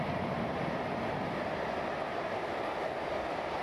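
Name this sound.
freight train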